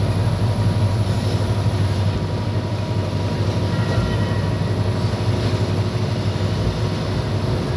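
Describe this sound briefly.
Passenger train running along the line, heard from inside a coach: a steady loud rumble of wheels on rails.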